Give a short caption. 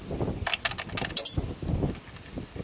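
Irregular metallic clicks and clinks of a wrench working the bolts of a VAZ 2106's upper front ball joint, metal tapping on metal as the joint is unbolted from the suspension arm.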